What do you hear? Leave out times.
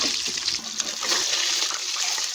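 Whole boiled eggs sizzling in hot cooking oil in a kadai: a steady frying hiss with small crackles and spatters.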